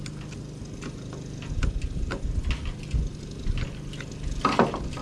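Small clicks and taps of a screwdriver working inside a welding electrode holder, over a steady low engine hum, with one brief louder noise near the end.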